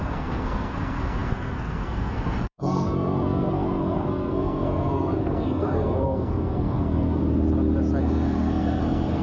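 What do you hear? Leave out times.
Heavy city road traffic: trucks, buses and cars passing, with a low engine hum and tyre noise.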